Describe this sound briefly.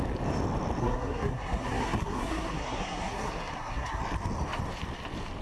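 Wind buffeting a chest-mounted action camera's microphone on a moving bicycle: a steady, loud, low rushing noise.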